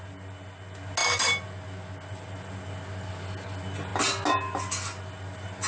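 Sharp metal clinks of a utensil against a metal wok, a pair just over a second in, another pair around four seconds and a few lighter ones after, over a steady low hum.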